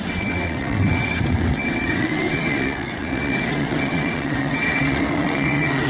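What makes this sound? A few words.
reversing alarm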